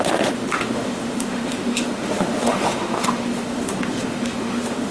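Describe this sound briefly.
Gum chewed and smacked close to the microphone: a steady run of wet clicks and pops.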